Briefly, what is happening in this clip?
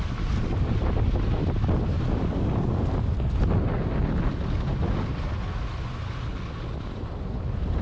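Wind buffeting the microphone while skiing downhill at speed, with the hiss and scrape of Armada Declivity 92 Ti skis running and carving on snow.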